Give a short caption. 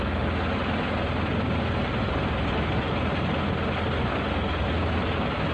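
Fishing boat's engine running steadily with a low hum, heard from inside the boat's cabin.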